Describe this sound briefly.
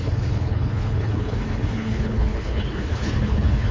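A steady low rumble, with faint voices in the background.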